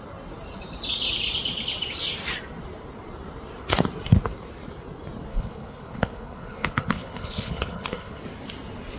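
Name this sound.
outdoor ambience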